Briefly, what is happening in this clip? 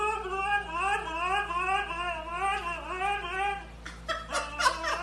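A husky's long, wavering whine-howl.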